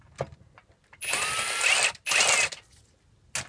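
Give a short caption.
Milwaukee FUEL brushless cordless driver spinning out the M8 bolts of a transmission case one after another: about a dozen short whirring bursts, each rising in pitch as the motor spins up, with brief pauses and small clicks in between.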